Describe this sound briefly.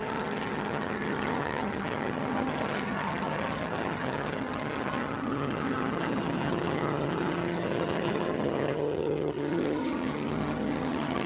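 Engines of several hobby-class pickup race trucks running hard together around a paved oval, their pitches rising and falling and crossing as the trucks speed up and back off.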